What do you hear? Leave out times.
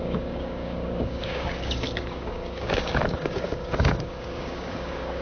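A motor running steadily with an even hum.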